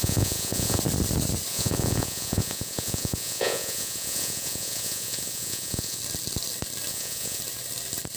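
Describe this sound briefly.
Green peas tipped into hot oil with fenugreek seeds, sizzling steadily.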